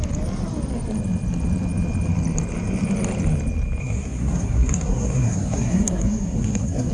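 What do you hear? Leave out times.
Electric motor and wheels of a LEGO train rolling over plastic LEGO track, heard from a camera riding on the train: a loud rumble with a wavering hum.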